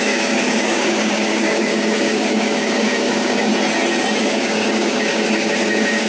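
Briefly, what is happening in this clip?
A few button clicks.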